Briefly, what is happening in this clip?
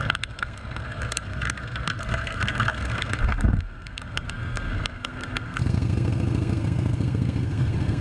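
Onboard motorcycle riding audio. First a motorcycle engine runs with its revs rising and falling a few times.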